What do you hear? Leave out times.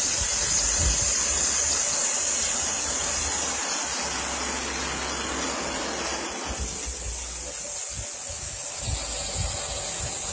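CNC router spindle running at speed with its bit milling a plastic sheet: a steady high hiss and whine of cutting.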